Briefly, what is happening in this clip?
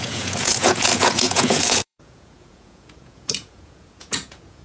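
Slime squished and kneaded by hand, a dense run of crackling clicks.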